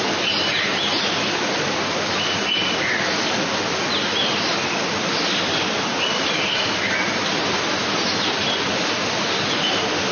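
Steady background hiss with faint, short bird chirps scattered through it, about half a dozen.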